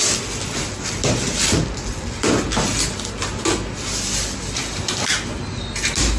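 Scissors cutting through packing tape and cardboard on a box, with plastic wrap crinkling: irregular short snips, scrapes and rustles, the sharpest about two seconds in, and a dull knock of cardboard near the end.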